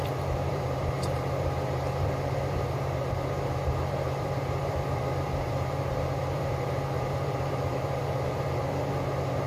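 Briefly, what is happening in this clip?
Steady mechanical hum of a running room appliance, even in level, with a low drone and a fixed higher tone.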